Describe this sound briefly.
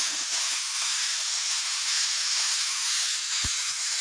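Gravity-feed compressed-air spray gun spraying automotive clear coat onto wood panels: a steady high hiss of air and atomised paint.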